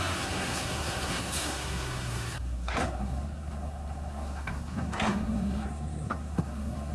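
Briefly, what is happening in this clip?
Heavy diesel engine of a loaded Mitsubishi Fuso ten-wheel dump truck labouring up a dirt ramp.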